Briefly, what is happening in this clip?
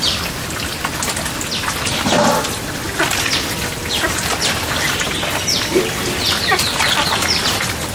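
Scattered bird calls, chickens clucking among them.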